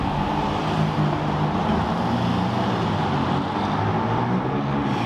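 Car engines and tyres in steady street traffic, among them a McLaren 570's twin-turbo V8 moving off at low speed. The level stays even throughout, with no sharp revving.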